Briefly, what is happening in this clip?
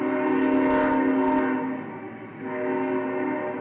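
Union Pacific diesel locomotive's multi-note air horn blowing for a grade crossing.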